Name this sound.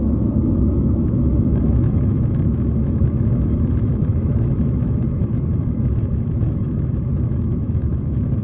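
airliner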